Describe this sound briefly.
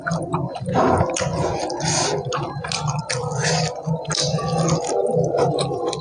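Close-miked chewing and mouth sounds of a person eating fried chicken and rice by hand, with irregular wet smacks and crunches, over a steady low hum.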